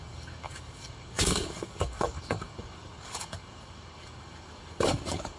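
Two sharp axe strikes splitting firewood, about three and a half seconds apart. The first is followed by a few lighter wooden knocks.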